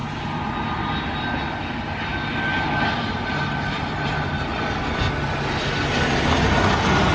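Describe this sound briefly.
Twin-engine business jet on final approach, gear down: the whine and rumble of its rear-mounted turbofans grow steadily louder as it comes closer.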